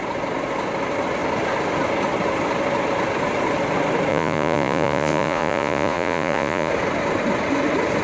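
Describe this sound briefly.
Coach bus idling: a steady, unchanging engine hum with a constant tone running through it.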